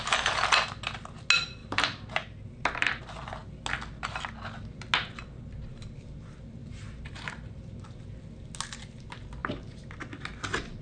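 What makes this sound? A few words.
oyster shells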